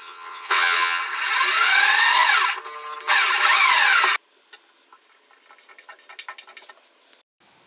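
Electric drill driving screws into a plywood drawer side in three bursts, its motor whine rising and falling with the trigger, stopping abruptly a little under four and a half seconds in. Faint light clicks follow.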